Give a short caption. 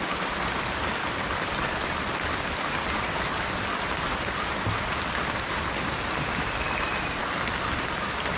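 Steady rain falling on forest leaves and undergrowth.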